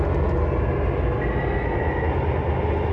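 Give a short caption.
Onboard Proto-Sound 3 sound system of an MTH O-gauge Alco RS-11 model locomotive playing its diesel engine drone as the locomotive moves. The engine note swells.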